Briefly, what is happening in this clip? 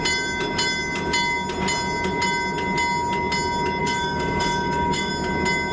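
Western Pacific 913, an EMD F-unit diesel locomotive, running steadily at low speed as it moves.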